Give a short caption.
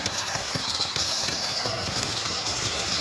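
Basketballs bouncing on a court: a rapid, irregular run of overlapping bounces.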